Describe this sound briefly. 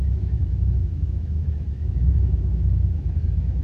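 Low, steady rumble of an off-road jeep driving along a rough dirt track, heard from on board the vehicle.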